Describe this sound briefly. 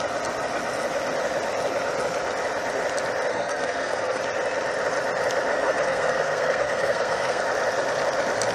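Garden-railway model freight train running slowly, heard from aboard: a steady mechanical whir and rattle of the drive gears and wheels rolling on the track.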